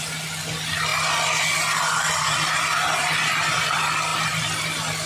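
Shredded potato strips deep-frying in hot oil, a steady hissing sizzle that swells louder about a second in and eases slightly near the end, over a faint low hum.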